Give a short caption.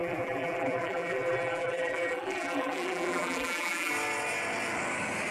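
Freight train's locomotive horn sounding for a grade crossing.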